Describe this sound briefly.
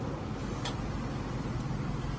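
Stir-frying in a steel wok: a metal spatula scrapes and clacks against the wok over a steady sizzle of octopus and vegetables.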